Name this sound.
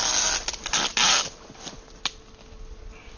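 masking tape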